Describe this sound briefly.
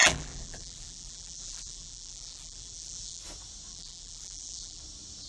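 Cordless drill driving screws into a wooden roost bar.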